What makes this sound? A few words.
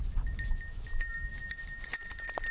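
dog bell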